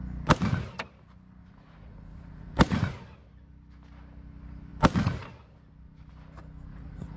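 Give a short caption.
Smith & Wesson M&P 15 Sport II AR-15 rifle firing 5.56 mm rounds in slow semi-automatic fire.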